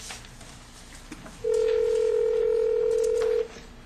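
Telephone ringback tone heard over a speakerphone: one steady ring of about two seconds starting near the middle. It is the sign that the outgoing call is ringing at the far end and not yet answered.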